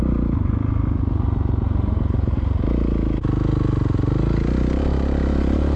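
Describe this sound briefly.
Dirt bike engine running and revving up and down with changing throttle as it is ridden.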